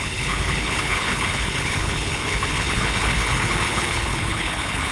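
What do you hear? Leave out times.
Suzuki SV650's V-twin engine running hard at speed, its note rising under acceleration and dropping back again and again through the corners. A heavy rumble of wind on the microphone runs under it.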